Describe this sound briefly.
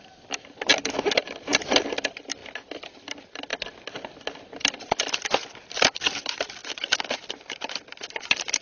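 Footsteps crunching over rubble, grit and dry leaves, with loose gear and the rifle rattling as the wearer moves, giving a string of irregular sharp clicks and scrapes.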